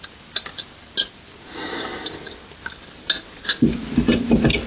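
Mostly near silence with a few faint isolated clicks, then, near the end, a quick string of small clicks and knocks as carburetor parts are handled and fitted together on a workbench.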